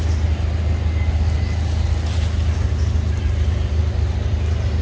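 A steady low motor hum, unchanging throughout.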